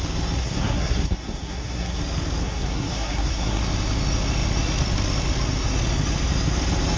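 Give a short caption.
Ducati Monster 900's air-cooled L-twin engine running under way on the road, its pitch shifting a few times.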